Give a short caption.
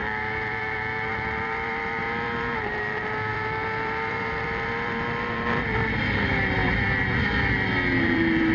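Yoshimura-tuned Suzuki GSX-R1000 superbike's inline-four engine heard from on board at racing speed.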